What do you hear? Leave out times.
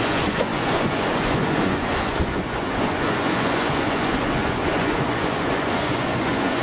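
Hurricane wind blowing hard across the microphone over choppy, whitecapped water, with waves splashing over a flooded dock edge. Loud and steady, with a few brief louder peaks.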